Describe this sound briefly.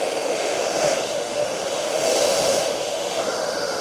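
Handheld hair dryer blowing steadily, drying wet alcohol ink on linen.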